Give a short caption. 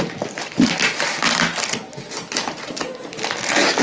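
Packing tape being ripped off a cardboard shipping box, in several irregular tearing pulls with cardboard rustling and crinkling between them.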